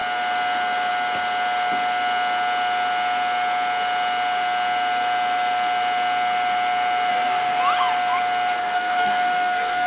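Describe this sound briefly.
Vacuum cleaner running, its motor giving a steady, even whine.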